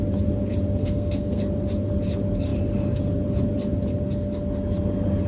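Flat paintbrush scrubbing gouache across paper: faint, repeated short brush strokes, about two to three a second, over a steady low hum.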